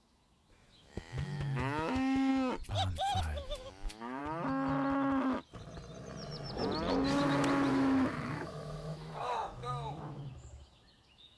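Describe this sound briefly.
Cattle mooing.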